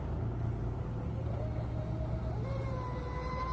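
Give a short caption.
Electric RC speedboat's motor (HobbyKing Pursuit mono hull on a 6S LiPo) whining at speed.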